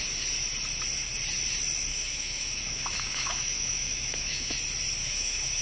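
Steady, high-pitched chorus of night insects, with a few faint ticks about two-thirds of the way through.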